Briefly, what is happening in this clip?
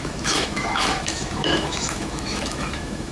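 Eating at a table: a string of short clicks and clinks of utensils, a small glass jar and chopsticks against tableware, with chewing.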